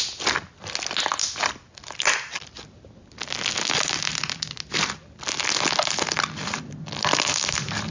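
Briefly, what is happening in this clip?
Hands squishing and stretching a big batch of slime packed with foam beads, giving irregular bursts of squishing and crunching.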